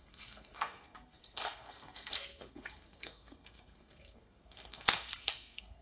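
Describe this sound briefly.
Boiled crawfish being peeled by hand: shells cracking and snapping, with wet sucking and eating noises at the mouth, in irregular bursts and a few sharp louder cracks.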